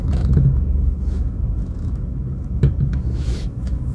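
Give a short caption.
Low, steady rumble of a car idling while stopped in traffic, heard from inside the cabin, with a few small clicks and scrapes scattered through it.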